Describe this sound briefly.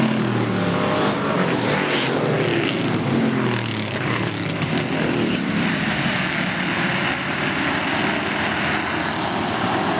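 A field of Ford Crown Victoria stock cars racing around a short oval, several 4.6-litre V8 engines running hard at once, their engine notes sweeping up and down as the cars accelerate off the corners and pass by.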